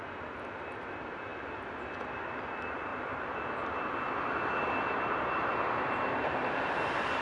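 Boeing 747-400F freighter's four turbofan engines at takeoff thrust during the takeoff roll: a rushing jet noise with a thin steady whine running through it, growing steadily louder as the aircraft accelerates toward the camera. A single sharp click near the end.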